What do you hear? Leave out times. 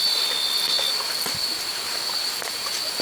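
Insects calling in two steady high tones.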